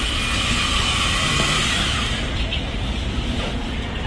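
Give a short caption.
Street ambience: a steady background wash with a high hiss.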